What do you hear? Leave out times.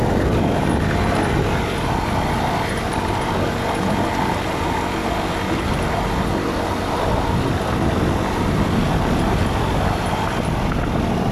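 Motorcycle engine running under way, with wind rushing over the microphone.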